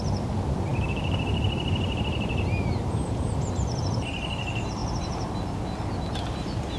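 Small songbirds singing: several short, rapid trills and a few quick upward chirps, over a steady low background hiss.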